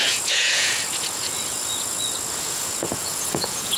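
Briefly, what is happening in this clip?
Outdoor evening ambience of crickets chirping, opening with a short soft rustle.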